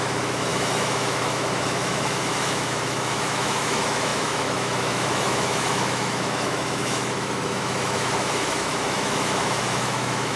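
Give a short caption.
Steady hum of the motor boat's engine underway, with water and wind noise.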